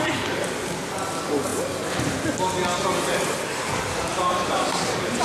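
Indistinct talk from people around a sports hall, no single clear speaker, with a brief sharp noise near the end.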